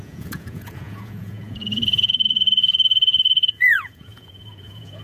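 A caged sirtu songbird (cipoh) calling: a loud high whistle held on one pitch with a fast trembling for about two seconds, broken off by a sharp downward-slurred note, then a fainter steady high whistle.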